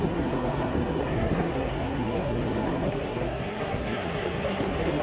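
Ocean surf breaking and washing ashore, a steady rush of noise, with wind buffeting the microphone.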